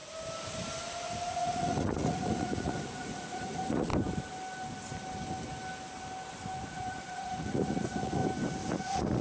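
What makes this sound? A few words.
siren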